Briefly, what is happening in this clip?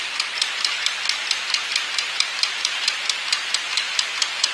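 Mechanical wind-up kitchen timer ticking as its clockwork runs down.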